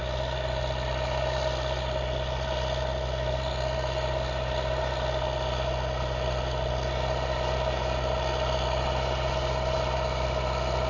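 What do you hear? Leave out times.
Ursus 1014 tractor's diesel engine running steadily under ploughing load, pulling a four-furrow plough through the soil, growing slowly louder as it comes closer. The sound is heavily distorted by the camera's microphone.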